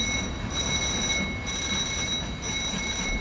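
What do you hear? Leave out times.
Narrow-gauge 2-10-2 tank steam locomotive moving slowly with its cylinder drain cocks open.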